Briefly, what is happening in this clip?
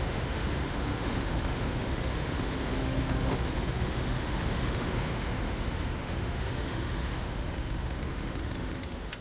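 Tiger Moth biplane's four-cylinder engine and propeller running at low power on the ground, a steady, dense rumble.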